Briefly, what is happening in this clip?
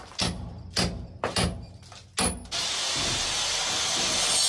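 Four hammer blows on a chisel cutting into a brick wall.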